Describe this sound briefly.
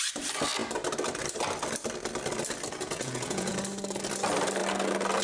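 Two Beyblade Burst spinning tops whirring and scraping across a plastic stadium floor, clashing against each other and the walls in repeated sharp knocks.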